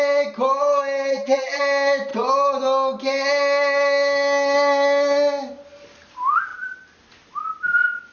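A man's voice singing unaccompanied, ending on a long held note that stops about five and a half seconds in. After it come a few short, rising whistle-like chirps.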